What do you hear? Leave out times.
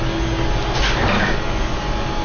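Steady low hum of room ventilation fans.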